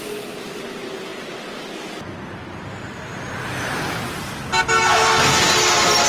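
Road traffic with vehicles passing, then a car horn sounding loudly and held for about two seconds near the end.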